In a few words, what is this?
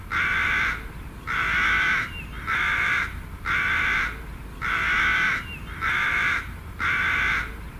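crow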